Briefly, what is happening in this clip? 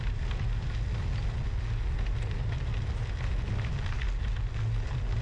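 Wind buffeting an action camera's microphone on a moving bicycle, a steady low rumble, over a dense crackle of studded winter tyres rolling on snow and ice.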